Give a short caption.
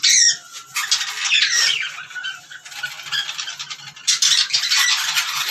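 A flock of budgerigars chattering, in stretches broken by short pauses.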